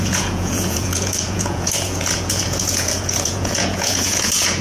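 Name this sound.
spring roll wrapper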